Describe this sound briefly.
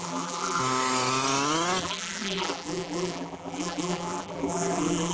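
Small two-stroke gas engine of a 1/5-scale RC car revving up and dropping back over and over as it is driven hard.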